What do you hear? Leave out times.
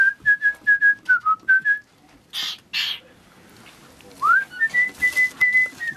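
A whistled tune in four phrases of quick, clear notes, some phrases opening with a rising note and the third held higher and steadier.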